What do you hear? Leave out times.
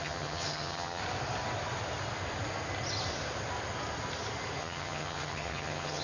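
Outdoor forest ambience: a steady low rumble with a few short, high bird chirps and scattered faint clicks.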